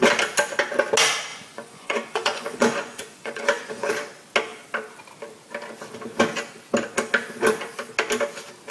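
Ratchet wrench clicking in short, irregular runs of several clicks a second as a tight carburetor mounting bolt on a small Briggs & Stratton engine is worked loose, with a louder metal clack about half a second in.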